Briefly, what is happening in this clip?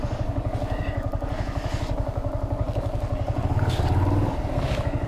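Yamaha R15's single-cylinder engine running steadily at low revs as the motorcycle rolls slowly and pulls up.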